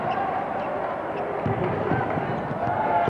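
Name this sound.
basketball game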